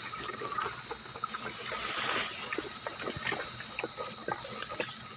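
Insects chirring steadily in two high, unbroken tones, with light rustling and small clicks as a plastic bottle eel trap is worked into shallow, weedy water.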